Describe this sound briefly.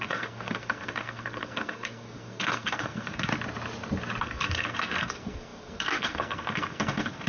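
Plastic chassis of a Roborock robot vacuum being worked apart by hand.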